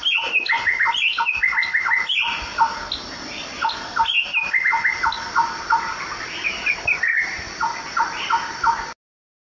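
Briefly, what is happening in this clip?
Songbird singing.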